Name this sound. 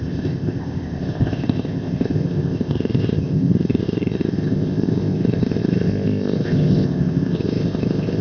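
engine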